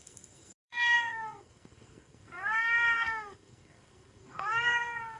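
Cat meowing repeatedly: three meows a little under two seconds apart, each rising and then falling in pitch.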